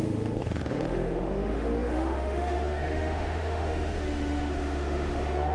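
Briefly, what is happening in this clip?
A Kawasaki Z250's parallel-twin engine heard from the bike while riding, its revs rising and falling as the rider accelerates, eases off and shifts, with wind rushing over the action-cam microphone.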